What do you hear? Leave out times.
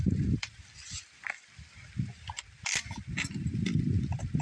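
Mossberg Maverick 88 12-gauge pump-action shotgun being handled: a few sharp metallic clacks.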